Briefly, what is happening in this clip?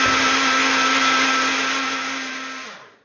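Mix & Go Cool personal bottle blender running steadily as it blends a fruit smoothie, its motor held on by pressing the bottle down.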